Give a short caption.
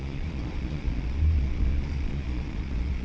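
Low, continuous rumble of a thunderstorm, with thunder and wind at the microphone blending together.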